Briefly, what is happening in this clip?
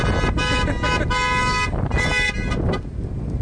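Car horns honking again and again from a slow line of passing cars, several horns at different pitches sounding at once in long held blasts, over a steady low rumble.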